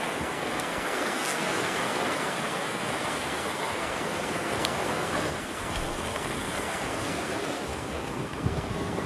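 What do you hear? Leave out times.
Surf washing over shore rocks.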